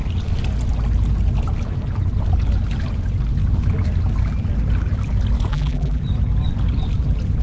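Wind rumbling on the microphone, with small waves sloshing and trickling against the jetty's rocks.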